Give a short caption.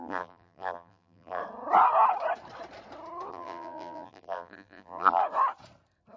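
Two male Shiba dogs growling and barking at each other in a hostile standoff.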